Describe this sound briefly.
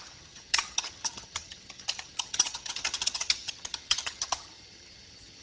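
Typing on a computer keyboard: quick runs of key clicks in several bursts with short pauses between.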